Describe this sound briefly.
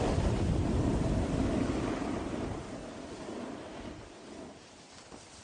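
Wind rushing over an action camera's microphone during a downhill snowboard run, mixed with the scrape of snowboards on packed snow.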